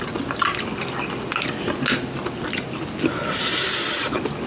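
Mouth sounds of eating very spicy instant noodles: soft wet chewing clicks, then a loud hissing draw through the mouth lasting about a second, about three seconds in.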